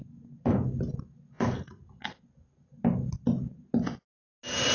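A handful of separate knocks and taps from work in a glass mixing bowl of flour. After a brief cut near the end, an electric hand mixer starts and runs steadily.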